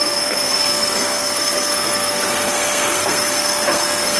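Vacuum cleaner running steadily with a high whine and hiss, its brush nozzle sucking fluff and dust out of the inside of a tumble dryer, with a few faint clicks along the way.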